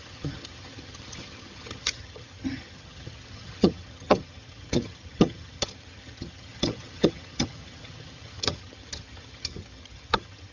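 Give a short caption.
Marinated meat frying in a hot pan on a camping stove.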